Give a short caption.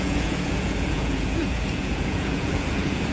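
Steady low rumble of road traffic going on without a break.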